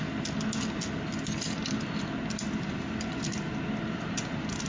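Light, irregular clicks and taps of a plastic transforming action figure (Takara Tomy Lost Age AD11 Dispensor) being handled, its parts snapping and pegging into place.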